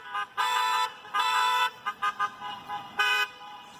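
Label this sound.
car horn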